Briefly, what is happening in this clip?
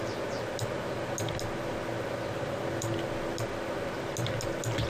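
Computer mouse buttons clicking, short sharp clicks at an irregular pace, about a dozen in all, over a steady low electrical hum.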